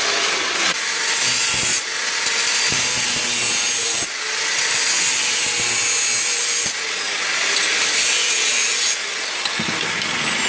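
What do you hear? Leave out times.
Electric angle grinder with a sanding disc grinding a wooden knife handle, its motor pitch dipping and rising under changing pressure.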